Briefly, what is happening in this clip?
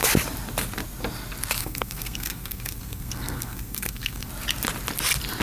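A cat crunching dry kibble eaten from a hand: a run of small, irregular crunches.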